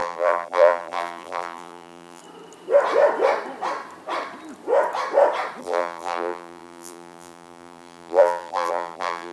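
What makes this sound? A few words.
dog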